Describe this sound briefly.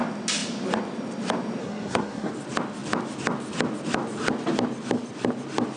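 Knife chopping on a cutting board.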